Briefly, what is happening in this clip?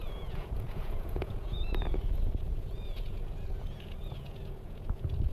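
Newborn kittens mewing: about five short, thin, high-pitched squeaks, each rising and falling, over a low rumble.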